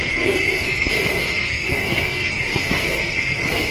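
Night insects chirring in a steady, unbroken chorus.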